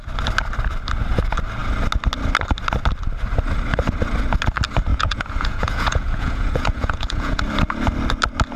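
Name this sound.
dirt bike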